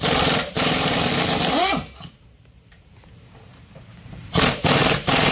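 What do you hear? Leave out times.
Pneumatic impact wrench hammering on the bolts of a Mustang S550's factory two-piece driveshaft, loosening them to remove it. It comes in three spells.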